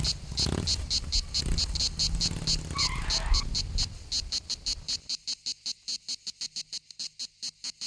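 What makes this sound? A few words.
cricket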